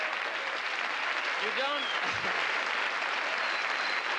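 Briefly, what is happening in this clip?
Audience applauding, a steady wash of clapping.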